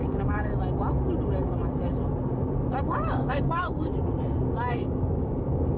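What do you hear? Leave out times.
Steady road and engine rumble inside a moving car's cabin, with a woman's voice sounding on and off over it.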